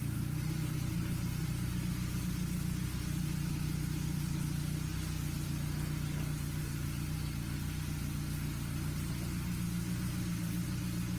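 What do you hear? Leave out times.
Selva 115 XSR four-stroke outboard running at a steady idle with its cowling off.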